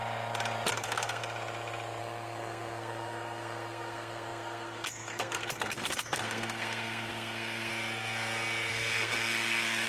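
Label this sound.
telehandler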